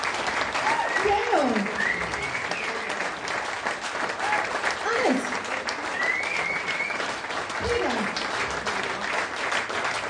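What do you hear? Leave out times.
Audience applause with a few cheers.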